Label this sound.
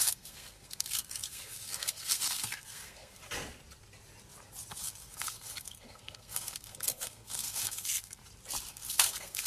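paper wrapping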